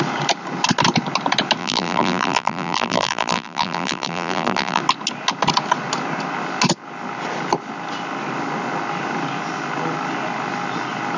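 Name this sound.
clicks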